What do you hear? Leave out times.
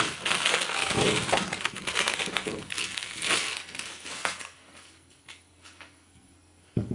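Groceries handled and unpacked by hand: light rustling and scattered taps of produce and containers.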